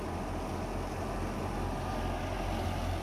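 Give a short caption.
Wheat thresher driven off the PTO of a Ghazi tractor, running steadily under load while sheaves are fed in: the tractor's diesel engine hums low and constant under the threshing drum and fan's continuous rushing noise.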